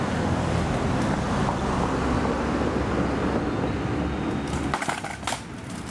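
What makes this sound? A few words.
weapon blows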